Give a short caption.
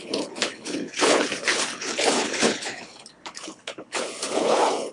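Foam packing blocks rubbing, squeaking and scraping as a heavy quilting machine is worked free of them and lifted out, with scattered knocks.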